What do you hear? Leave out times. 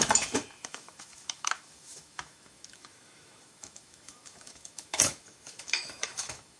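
Irregular clicks, taps and knocks of a plastic chainsaw handle and small parts being handled and set down on a workbench.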